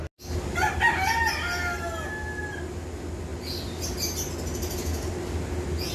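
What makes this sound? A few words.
rooster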